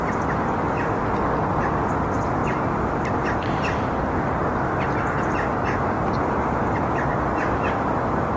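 Steady wind noise on the microphone, with birds calling in short, scattered chirps over it.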